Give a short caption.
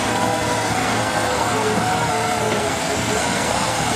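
Off-road 4x4 engine held at high revs, its pitch wavering up and down as the throttle is worked, while its wheels spin in loose dirt.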